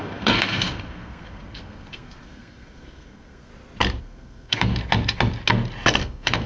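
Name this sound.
coop door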